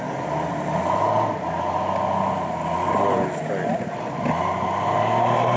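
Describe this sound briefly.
An off-road 4x4's engine running.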